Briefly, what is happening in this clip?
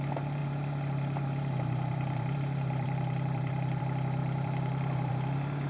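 Kubota KX36-3 mini excavator's diesel engine running steadily while the boom and bucket are worked, digging soil. A few faint clicks and knocks sound over the engine hum.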